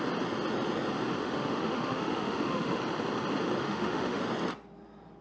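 Handheld gas torch flame hissing steadily, then cutting off suddenly near the end, leaving only a faint room hum.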